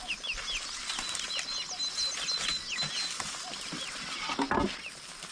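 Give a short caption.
Chickens clucking among small birds chirping.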